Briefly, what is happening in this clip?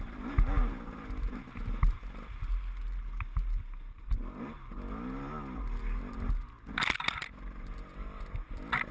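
KTM enduro motorcycle engine revving up and down as the bike is ridden hard along a muddy, rutted trail, with knocks and scrapes from the ground.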